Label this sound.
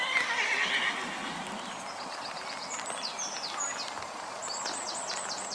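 horse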